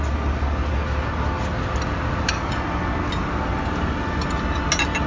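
Steady low drone of a ship's running machinery, with a few light clicks about halfway through and again near the end.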